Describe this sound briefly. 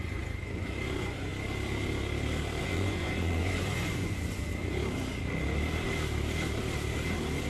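Dirt bike engine running while being ridden, its pitch and loudness rising and falling as the throttle is opened and closed.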